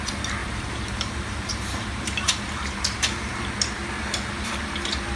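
Chopsticks clicking against bowls and the small wet sounds of people eating, scattered irregular ticks over a steady low hum.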